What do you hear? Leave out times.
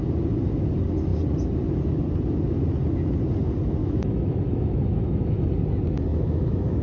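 Steady low roar of an Airbus A320neo's engines and airflow, heard from inside the cabin at a window seat over the wing. The tone shifts slightly a couple of times.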